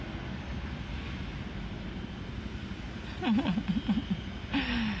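Steady low rumble of a car idling, heard from inside the cabin. About three and a half seconds in, a person's voice breaks in briefly with a quick wavering run of sounds, then a short falling sound just after.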